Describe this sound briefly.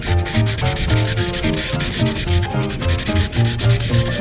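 Felt-tip marker rubbed rapidly back and forth over paper, filling in a large area of a colouring page in continuous scratchy strokes that ease off briefly a few times.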